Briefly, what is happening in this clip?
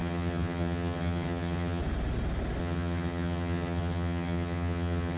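Helicopter in flight heard from inside the cabin: engine and rotor running at a steady, loud drone with a strong low rumble and a faint, steady high whine.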